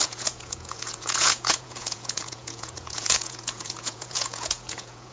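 Hockey card pack wrapper crinkling and tearing as it is pulled open by hand, a string of crackles with a couple of louder rips, dying down toward the end.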